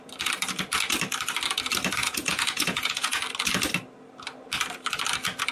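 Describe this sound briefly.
Fast, continuous typing on an Akko 3068 65% mechanical keyboard with stock, unlubed Akko Orange tactile switches; the keyboard sits straight on a wooden desk without a desk mat. The typing breaks off for a moment a few times.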